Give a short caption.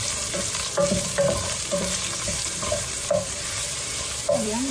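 Diced onion sizzling as it hits hot olive oil in a stainless steel pot, the sizzle starting as the onion goes in. A wooden spoon stirs it, knocking against the pot's side over and over.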